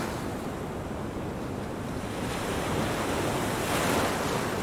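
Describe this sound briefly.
Ocean waves washing in.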